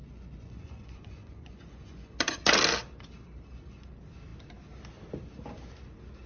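A short metallic clatter about two and a half seconds in, two quick jingling hits as a hex key knocks against the sewing machine's metal trimmer parts. A couple of faint clicks follow a few seconds later.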